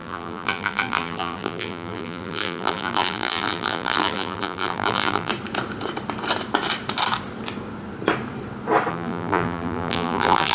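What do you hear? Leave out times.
Handling noise from the battery compartment in the grip of a Braun Nizo 156 XL Super 8 camera.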